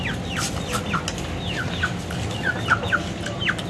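Chickens calling nearby: a run of short, high, falling cheeps, a few a second, over a low steady background hum.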